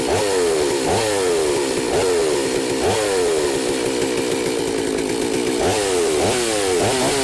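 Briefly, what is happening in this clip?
Holzfforma G388 two-stroke chainsaw running unloaded while being warmed up, its engine revved up and down over and over in quick throttle blips.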